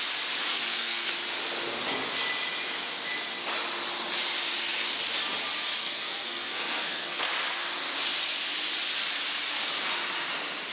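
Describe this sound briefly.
Workshop machinery running: a steady, loud rushing noise, with short humming tones coming and going over it.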